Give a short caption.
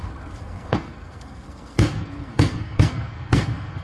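Daytime fireworks.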